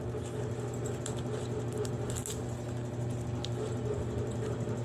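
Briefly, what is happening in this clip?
Homemade fluffy slime being stretched and squeezed by hand, giving faint scattered clicks and small pops rather than loud squelches, over a steady background hum.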